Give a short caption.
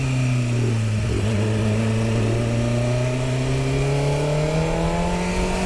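BMW S1000RR's inline-four engine under way with its exhaust end can removed.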